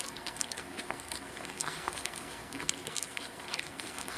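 Pekingese puppies tussling and mouthing on a fabric blanket: scattered soft clicks and rustles.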